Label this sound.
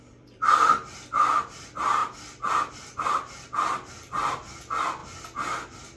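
breathing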